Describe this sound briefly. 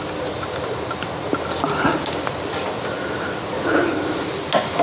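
Scattered light clicks and taps of small metal parts, with faint handling noise, as the handbrake cable end is worked into the parking-brake lever behind a BMW Z3 rear wheel hub.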